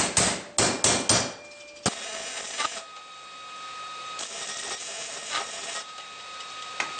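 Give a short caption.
Hammer blows on steel as a cut steel disc is knocked into a rolled steel band to form a railway wagon wheel, each strike ringing. The blows come in short groups.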